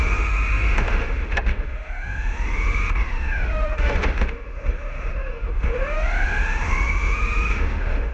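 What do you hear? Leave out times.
RC car's motor and gears whining from the onboard camera, the pitch climbing each time it accelerates and dropping as it slows, over and over, with scattered knocks from the chassis.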